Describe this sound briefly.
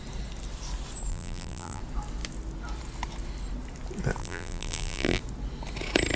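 Fillet knife scraping and ticking along a cod's backbone as the fillet is cut free: a run of short, irregular clicks where the blade rides over the bones.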